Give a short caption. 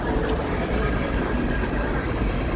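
A horn sounding two long, sustained blasts over a steady low rumble.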